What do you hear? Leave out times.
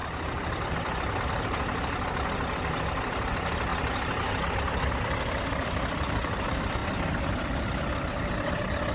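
Scania R tractor unit's diesel engine idling steadily, a continuous low rumble.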